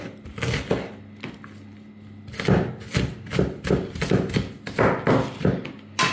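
Kitchen knife chopping onion finely on a wooden cutting board: a run of sharp knocks of the blade on the board, about four a second, with a short pause near the middle.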